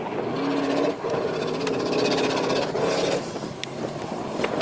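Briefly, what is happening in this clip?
Rallycross car's engine revving hard through the gears on a dirt course, its pitch climbing and dropping back again and again as it accelerates, shifts and lifts through the turns.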